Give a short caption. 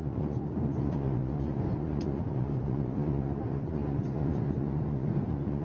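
Steady cabin noise of an Airbus airliner on approach to landing: engine and airflow noise heard from inside the passenger cabin, even and unchanging.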